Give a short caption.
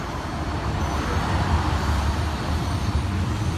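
Sanyo 6000 series electric train starting away from the platform.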